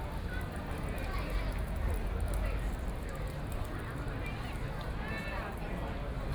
Huashan 1914 Creative Park - Soundwalk
Holiday crowds, Sound Test, Sony PCM D50 + Soundman OKM II